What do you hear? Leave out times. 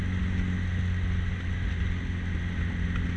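The 1958 MGA Twin Cam's modified twin-cam four-cylinder engine pulls steadily at cruising speed, heard from the open cockpit with wind noise.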